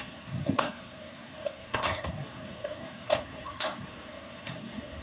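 A handful of short, sharp clicks and taps at irregular intervals as a pneumatic nail punch is handled and its tip is set against a nail in a wooden board.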